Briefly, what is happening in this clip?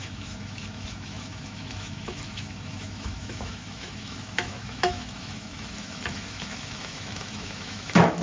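Pork and leek frying in a nonstick frying pan just after soy sauce has been added, a steady sizzle, with a wooden spatula scraping and tapping as the food is stirred.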